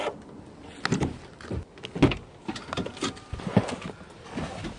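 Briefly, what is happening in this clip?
Scattered clicks and knocks as an electric car's charging plug is released and pulled from the charge port and the port cover is handled.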